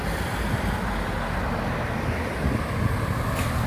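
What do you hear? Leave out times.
Road traffic.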